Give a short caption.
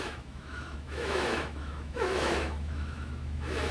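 A person blowing air hard through the lips, straight down onto wet acrylic paint, in about six blows with short pauses for breath, the first the longest; the blowing pushes the paint rings outward into a bloom.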